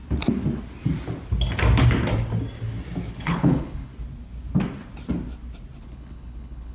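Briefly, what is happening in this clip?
An interior door being opened by its knob: a string of clicks and knocks.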